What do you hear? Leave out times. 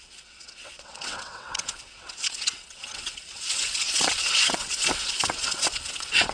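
Footsteps crunching through snow and dry grass.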